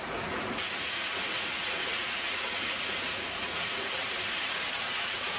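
Bottle filling and capping machine running: a steady mechanical clatter with a hiss that grows stronger about half a second in and then holds steady.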